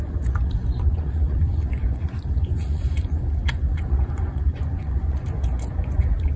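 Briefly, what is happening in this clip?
A cat chewing food from a plate, a run of irregular short wet clicks over a steady low hum.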